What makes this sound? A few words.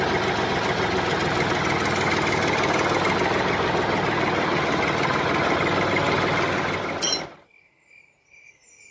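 toy tractor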